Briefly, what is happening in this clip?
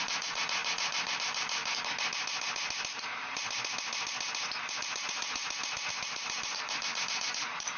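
Hand hammer forging hot leaf-spring steel on an anvil, the anvil ringing with each blow.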